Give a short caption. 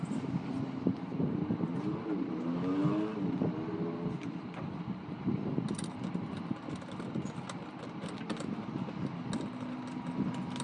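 Scattered clicks and light metallic rattles of bolts, an Allen key and the steel backrest brackets of a Tomaz Blaze X Pro gaming chair being handled and fitted, over a steady low hum with a few slow rising and falling tones.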